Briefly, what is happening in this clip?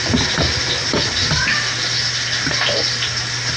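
Close-up eating sounds: chewing and slurping of spaghetti, with forks and spoons clicking and scraping on plates at irregular moments, over a steady hiss and low hum.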